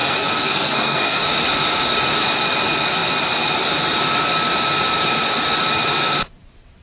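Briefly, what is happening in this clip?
Steady, loud jet turbine whine, with several high tones over a low rumble.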